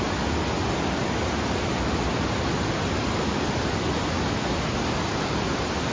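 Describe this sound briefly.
Water pouring over Vazhachal Falls.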